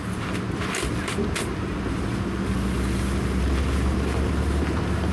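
A few sharp clicks and knocks as a folding camp table with metal legs is set down on the groundsheet, then a steady low hum sets in about two and a half seconds in.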